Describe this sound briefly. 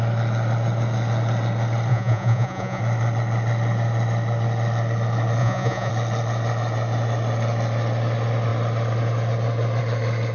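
New Holland 8060 combine harvester running as it cuts rice: a steady, deep drone of its diesel engine and threshing machinery.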